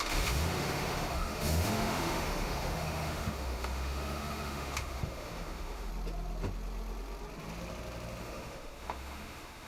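A vehicle engine running with its pitch slowly rising and falling, fading gradually, with a couple of faint clicks midway.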